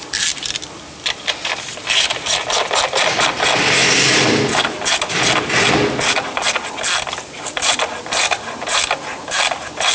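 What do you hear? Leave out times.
Hand ratchet clicking in quick runs as 10 mm nuts are run down to hold the ignition coils on the valve cover, with light metal clinks of socket and nuts in between.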